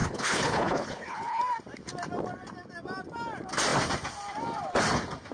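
Towed howitzer firing: three heavy booms, about half a second in, about three and a half seconds in, and again just over a second later, each followed by a rolling echo.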